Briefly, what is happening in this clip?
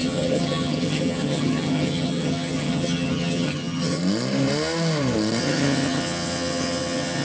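Portable fire pump engine running hard during a firefighting-sport fire attack.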